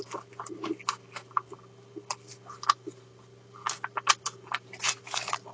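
Wooden stir stick scraping and tapping against the inside of a plastic mixing cup as resin is stirred and the flakes in it are broken up: faint, irregular small clicks and scrapes, busier in the second half.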